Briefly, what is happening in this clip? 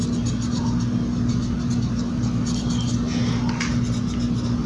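A green colouring tool scratching across paper in quick back-and-forth strokes, filling in a drawing, over a steady low hum.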